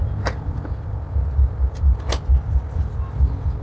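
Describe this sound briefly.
Cardboard retail box being opened by hand.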